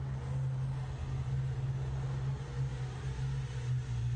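FPV quadcopter's brushless motors and propellers buzzing steadily in flight, the sound carrying in a concrete parking garage.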